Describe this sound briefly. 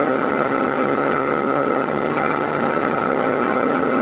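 Inside the cabin of a BMW E90 325i race car, its straight-six engine running hard at high speed, its pitch slowly climbing with a few brief dips, over steady road and wind noise and a high whine.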